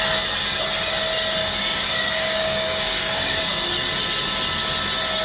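Metal lathe running steadily, a machine whine with several held tones over a rough mechanical noise. Its sound shifts abruptly just after the start.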